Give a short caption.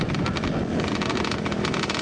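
Off-road vehicle engine running hard at high revs.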